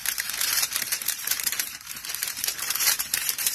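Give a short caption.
Parchment paper crinkling and rustling as dough is rolled flat between two sheets with a wooden rolling pin and pressed by hand, in a continuous run of crackly rustles.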